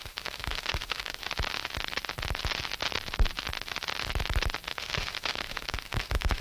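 Crackling static: a dense, irregular run of sharp clicks and pops over a faint hiss, fairly quiet.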